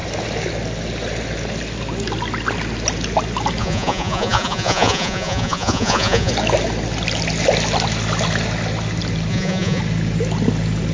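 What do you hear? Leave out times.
Small lake waves lapping faintly against shoreline rocks.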